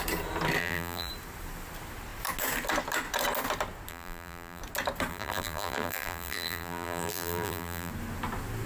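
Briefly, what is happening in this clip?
Scattered sharp clicks and ticks of a badminton racket being strung on a stringing machine: string pulled and woven through the frame and metal clamps handled.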